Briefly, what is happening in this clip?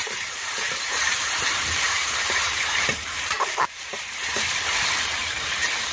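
Chicken 65 pieces sizzling in oil in a steel wok while a steel ladle stirs and scrapes against the pan, with many short scraping clicks over a steady hiss.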